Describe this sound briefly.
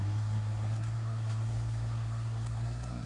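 Off-road vehicle's engine pulling under load.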